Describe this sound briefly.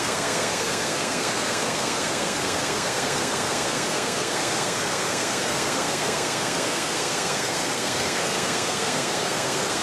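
Murchison Falls on the Nile.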